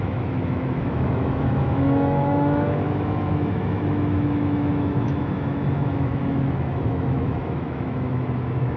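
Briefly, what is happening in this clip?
Porsche 997.1 Carrera S's 3.8-litre flat-six heard from inside the cabin, its note rising and falling under steady road and tyre noise.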